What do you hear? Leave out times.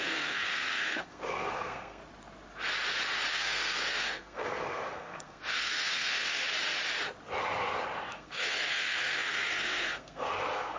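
A boro-tank vape with a 0.3-ohm coil at 60 watts being drawn on direct to the lung, over and over.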